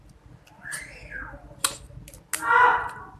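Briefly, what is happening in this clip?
Cooked crab shell being cracked and picked apart by hand while eating, with scattered sharp cracks and clicks.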